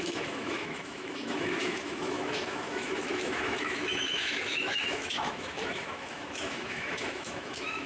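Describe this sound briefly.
Two people eating biryani with their hands: chewing and lip-smacking mouth noises, with many small wet clicks, and fingers mixing rice on clay plates.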